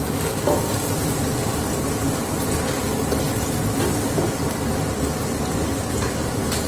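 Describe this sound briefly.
Chopped onions frying in desi ghee in a stainless steel pot, sizzling steadily as a wooden spatula stirs them, with a few sharp knocks of the spatula against the pot.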